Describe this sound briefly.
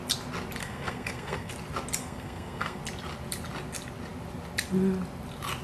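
A person eating cold noodles in kimchi broth close to the microphone.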